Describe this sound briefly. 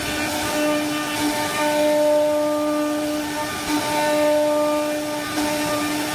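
CNC wood carving router's spindle running with a steady whine over a hiss of the bit cutting wood, dipping briefly now and then.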